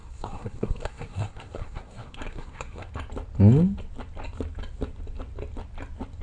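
Close-mic chewing of a piece of boiled beef tendon dipped in wasabi-soy sauce: wet, irregular mouth clicks several times a second. A brief rising 'mm' hum comes about three and a half seconds in.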